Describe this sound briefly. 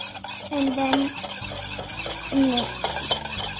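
A metal spoon stirring runny pancake batter of egg, milk and oil in a stainless steel bowl, with rapid clinks and scrapes against the bowl's sides.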